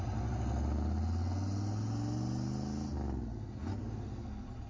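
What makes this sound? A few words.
diesel truck engine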